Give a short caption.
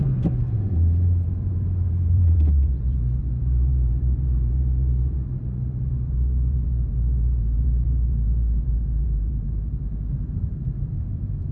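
Suzuki Swift Sport ZC33S's 1.4-litre turbocharged four-cylinder heard from inside the cabin, running at low city speed.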